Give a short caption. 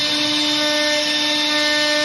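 CNC router spindle cutting grooves into an MDF door panel: a loud, steady whine from the spindle with the hiss of the bit cutting through the board.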